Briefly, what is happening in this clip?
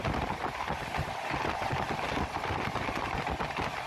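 Express passenger train running at speed, heard from inside the coach: a steady rushing clatter of wheels on the rails.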